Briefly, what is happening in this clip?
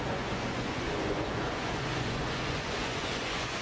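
Thunderstorm: thunder rumbling over the steady hiss of heavy rain.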